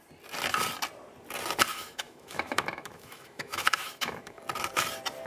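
Kitchen knife slicing through an onion on a cutting board, the blade striking the board in a series of irregular sharp knocks, about one or two a second.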